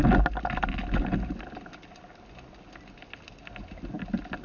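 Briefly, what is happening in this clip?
Underwater handling noise from a free diver at work among rocks: irregular muffled knocks, clicks and rushes of water, busiest in two long stretches, over a faint steady whine.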